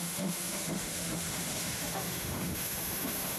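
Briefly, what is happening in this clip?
LMS Ivatt Class 2 2-6-0 steam locomotive hissing steam from its cylinders.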